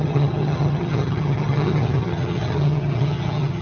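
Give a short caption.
Foxbody Mustang's engine running steadily through a short side-exit exhaust.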